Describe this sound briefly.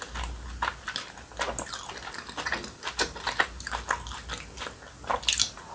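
Close-miked biting and chewing of a fried dumpling: steady crisp crunches and wet mouth clicks.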